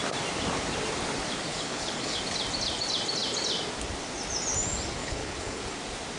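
A songbird sings a run of quick repeated notes for about two seconds, then a brief higher phrase, over a steady rustle of leaves in the forest. A few faint clicks near the start.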